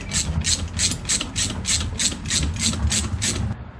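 Socket ratchet clicking in quick, even back-and-forth strokes, about five a second, as a nut is tightened on a motorcycle footrest hanger bolt. The clicking stops shortly before the end.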